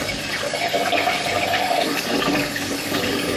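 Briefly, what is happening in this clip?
Kitchen tap running into a stainless steel sink while hands are washed under the stream.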